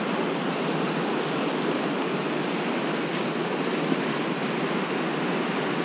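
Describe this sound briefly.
River water rushing steadily over shallow rapids and riffles around the wading angler, an even rush of noise with a couple of faint ticks early on.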